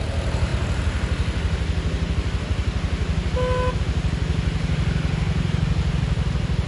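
Motor vehicle engine running close by with a steady low throb, and a short horn toot about three and a half seconds in.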